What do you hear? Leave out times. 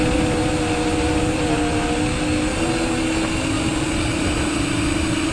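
Brushless motors and triblade propellers of a modded MJX Bugs 3 quadcopter humming steadily in flight, heard from the camera on the drone itself. The pitch dips and rises a little a few times with the throttle.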